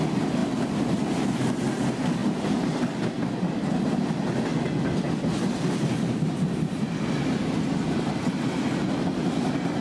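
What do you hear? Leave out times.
A long freight train of tank cars, covered hoppers and boxcars rolling past close by, a steady loud rumble of wheels on rails.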